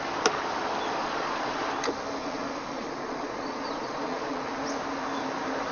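A steady low drone with a faint hum under it, broken by two sharp clicks about half a second and one and a half seconds in, the first the louder. A few faint, short high chirps come near the middle.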